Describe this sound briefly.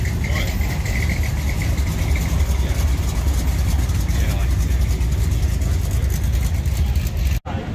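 A Chevrolet Chevelle's V8 engine idling loudly with a deep exhaust rumble as the car rolls slowly past.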